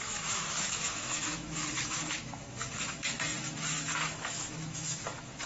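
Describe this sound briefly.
A sheet of origami paper rustling and crackling as hands fold it corner to corner and smooth it flat, with many short, sharp crackles throughout.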